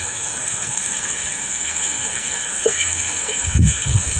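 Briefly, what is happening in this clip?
Small splashes and knife clicks as pumpkin pieces are peeled by hand and dropped into a basin of water, over a steady faint hiss.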